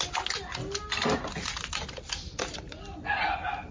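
Clicks and knocks of a plastic cordless drill and its battery pack being handled, with one louder knock about a second in.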